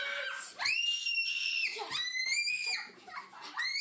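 A child screaming in rough play: a short shout, then three long high-pitched screams of about a second each, the last near the end.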